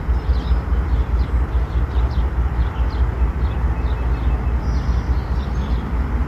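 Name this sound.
birds and rumble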